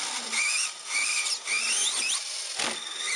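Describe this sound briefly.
Radio-controlled car's motor whining, climbing in pitch over and over as the car speeds up down the straights and dropping off between runs, with short knocks now and then.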